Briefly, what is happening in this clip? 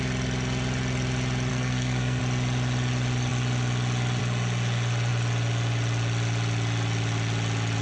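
A John Deere tractor's diesel engine running hard under dynamometer load. Its pitch sinks slowly and steadily as the load drags the revs down.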